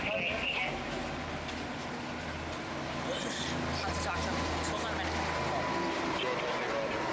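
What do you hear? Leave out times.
Road traffic.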